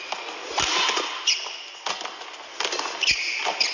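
Badminton rally: sharp racket hits on a shuttlecock, the two strongest about a second in and near the end, with court shoes squeaking on the playing mat and a steady background noise from a large hall.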